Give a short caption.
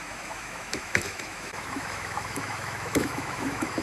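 Steady rushing of a flowing stream, with scattered sharp knocks and clicks over it.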